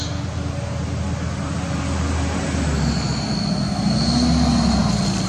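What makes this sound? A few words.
engine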